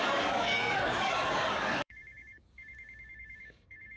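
Loud crowd noise with voices cuts off suddenly about halfway. A phone then rings with a trilling two-tone ring, in bursts of half a second to a second with short gaps.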